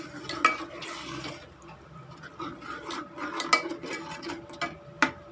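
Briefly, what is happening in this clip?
Steel spoon stirring and scraping a wet onion-tomato masala in a pressure cooker, with clinks of the spoon against the pot's metal side. It comes in bursts.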